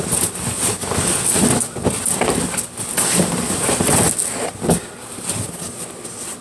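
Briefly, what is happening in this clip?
Clothes being picked up, shaken out and folded by hand.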